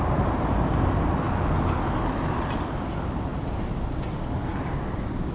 oderstraße/okerstraße: am sicherheitszaun des flughafens tempelhof - the city, the country & me: at the security fence of formerly tempelhof airport
cold afternoon, lightly trafficked street, cars, cyclists, pedestrians, birds
the city, the country & me: december 13, 2009